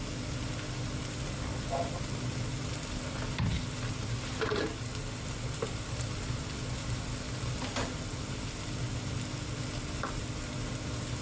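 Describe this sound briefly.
Food frying in a pan on a gas stove, a steady sizzling hiss. It is broken by scattered knocks and clatter of pots and utensils.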